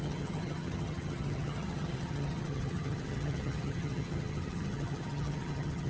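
Helicopter engine and rotor noise heard from inside the cabin: a loud, steady low rumble.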